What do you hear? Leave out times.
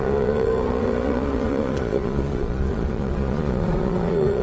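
Corvette ZR1's supercharged LS9 V8 through a Corsa Sport exhaust, heard from inside the cabin. It pulls away, rising in pitch through a few gear changes.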